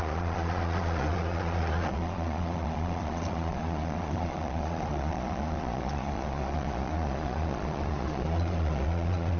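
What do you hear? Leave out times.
Steady rumble of a moving vehicle.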